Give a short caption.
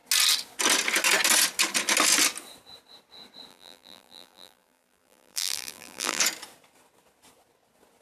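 Plastic model-kit runners handled in their cardboard box, with clattering and crinkling in two bursts.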